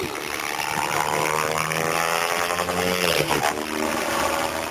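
Align T-Rex 700E electric RC helicopter in flight: a steady whine from the motor and main rotor, its pitch sliding up and down a few times as it manoeuvres.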